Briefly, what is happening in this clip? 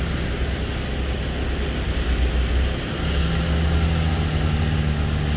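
Engine of the tree crew's equipment running steadily.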